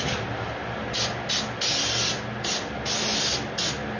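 Aerosol can of temporary spray adhesive sprayed in about six short hissing bursts, starting about a second in.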